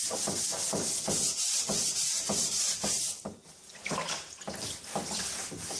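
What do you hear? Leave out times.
A metal scouring pad scrubbing a vinegar-soaked, rusty Disston handsaw blade in quick, rhythmic back-and-forth strokes, loosening the rust.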